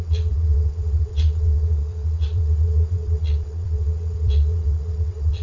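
A steady low hum with a thin steady tone above it, and a short high tick about once a second.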